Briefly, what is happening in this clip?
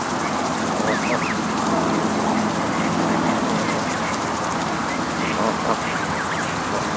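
Canada goose goslings peeping.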